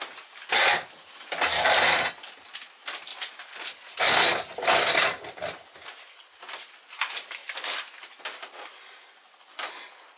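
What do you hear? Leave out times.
Metal-legged upholstered chairs being moved and set down on a hardwood floor: a run of knocks and clicks.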